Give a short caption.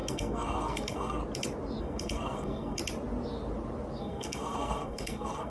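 Small drive mechanism of a custom speedbrake indicator clicking irregularly as it switches faces. The clicks often come in quick pairs, with short buzzes between them, over a steady low hum.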